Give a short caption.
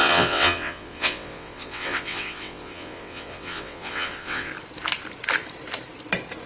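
Water splashing and dripping as a hand stirs and presses chopped dandelion leaves down into a pot of cold water.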